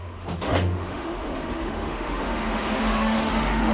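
A lift's car doors opening: a sharp clunk about a second in, then the doors sliding open over a steady door-motor hum that stops near the end.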